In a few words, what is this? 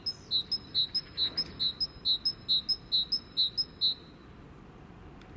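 chirping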